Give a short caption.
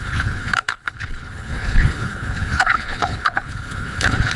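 Steady rush of a fast, shallow river current, with a low rumble that comes and goes and scattered sharp clicks and knocks as the landing net and body-worn camera are handled.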